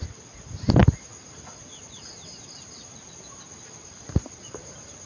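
Crickets trilling steadily in the background, with one sharp, loud knock about a second in and a fainter knock about four and a half seconds in.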